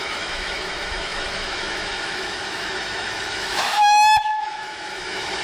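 Hunslet saddle-tank steam locomotive Linda's whistle giving one short, single-pitched blast about three and a half seconds in, over a steady hiss.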